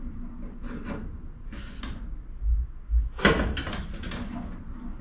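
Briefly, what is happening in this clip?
Aluminium bulkhead and fuselage sheet-metal parts knocking and clunking as they are handled and trial-fitted, in irregular scattered knocks with light scraping between them.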